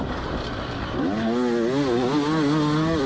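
2024 KTM 300 XC-W's 300 cc two-stroke single-cylinder engine through an Akrapovic slip-on exhaust, ridden off-road. It drops off briefly just after the start as the throttle is closed, then comes back on about a second in, its pitch rising and falling repeatedly with the throttle.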